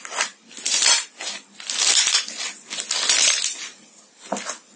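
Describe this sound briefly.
Crunchy iceberg slime being pressed and squeezed by hand.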